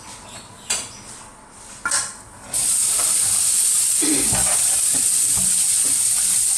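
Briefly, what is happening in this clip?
A metal spatula clinks and scrapes against a plate.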